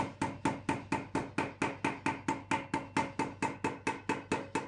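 Wooden mallet rapidly tapping a fold of sheet tin against an iron hatchet stake, about five blows a second, each with a short metallic ring, flattening the long straight fold.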